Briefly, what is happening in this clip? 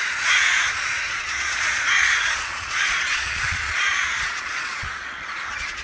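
A large flock of crow-family birds calling continuously, many harsh calls overlapping into a dense, unbroken chorus.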